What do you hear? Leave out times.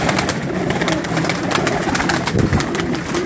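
A flock of Pakistani high-flyer pigeons cooing steadily in a loft, with many short clicks and wing flutters among them.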